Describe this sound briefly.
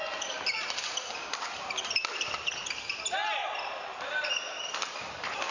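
Badminton doubles rally in a large hall: repeated sharp racket hits on the shuttlecock, with sneakers squeaking on the wooden court floor and voices in the hall.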